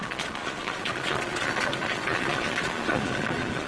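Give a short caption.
Tandem-axle trailer tires rolling slowly over grit and small stones.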